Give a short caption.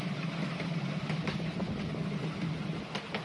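Miniature railway train running along its track: a steady low engine drone with irregular sharp clicks, like wheels passing over rail joints.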